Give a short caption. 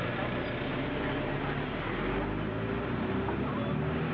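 Busy street ambience: steady traffic noise.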